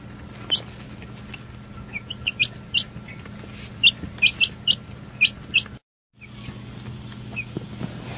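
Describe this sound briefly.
Two- to three-week-old chicks peeping in many short, high cheeps, with a low steady hum underneath.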